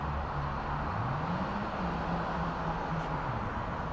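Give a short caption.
Rolls-Royce Trent 7000 turbofans of an Airbus A330neo climbing out after takeoff: a steady rush of jet engine noise.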